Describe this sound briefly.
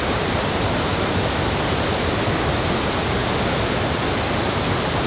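Steady rush of a river running over rocks, an even hiss.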